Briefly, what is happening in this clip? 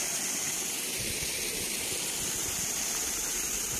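Water gushing hard out of an outlet and pouring into a shallow channel: a steady, even rush of water.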